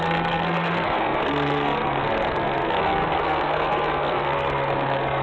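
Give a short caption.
Motorcycle engine running steadily at cruising speed under a constant rush of wind and road noise.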